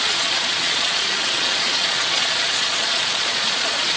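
A steady, even hiss of background noise, like rain or running water, without pitched calls or clattering.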